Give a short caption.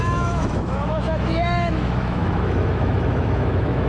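Deutz D 6006 tractor's diesel engine running steadily under way, driving the PTO spreader.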